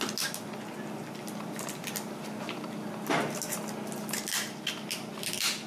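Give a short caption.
Giant tiger prawn shells cracking and snapping as they are peeled off by hand, an irregular run of sharp crackles and clicks with a few louder snaps.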